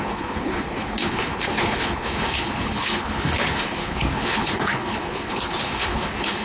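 Close-up eating sounds of a person chewing fried chicken with the mouth open, with a scatter of short irregular clicks, smacks and crackles as the crisp chicken is pulled apart by hand, over a steady low hum.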